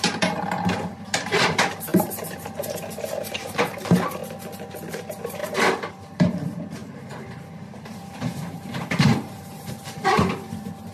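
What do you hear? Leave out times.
Metal burner caps and pan supports of a glass-top gas hob clinking and knocking as they are lifted off and set down.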